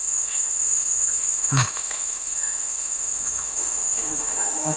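Steady high-pitched chorus of insects, holding two even tones throughout, with a brief sound falling in pitch about two seconds in.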